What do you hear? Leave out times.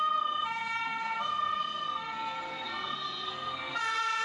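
Two-tone sirens (German Martinshorn) of several emergency vehicles, their high and low notes alternating out of step with one another.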